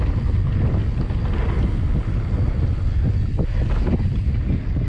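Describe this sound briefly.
Wind buffeting the microphone over the rumble of a mountain bike descending dirt singletrack at speed, with tyres on the dirt and frequent small rattles and knocks from the bike over bumps.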